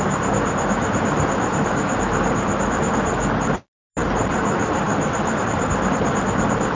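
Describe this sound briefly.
A cricket chirping in a fast, even, high-pitched pulsing trill over a low hiss.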